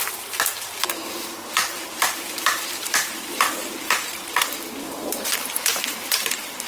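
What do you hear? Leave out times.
Large fixed-blade bushcraft knife chopping into a wrist-thick branch.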